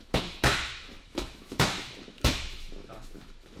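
Boxing gloves striking focus mitts in a punch combination: about five sharp smacks within the first two and a half seconds, uneven in spacing, with the three loudest near the one-second, two-second and two-and-a-half-second marks.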